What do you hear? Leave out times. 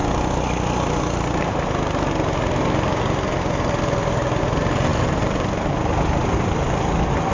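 A 200cc go-kart engine running as the kart drives around a track, recorded onboard.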